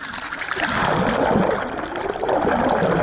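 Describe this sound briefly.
Water rushing and gurgling around a camera held underwater at a sailing yacht's stern.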